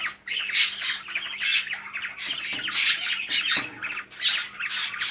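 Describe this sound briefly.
Several cockatiels chattering and squawking without a break, a dense run of short overlapping calls and whistles.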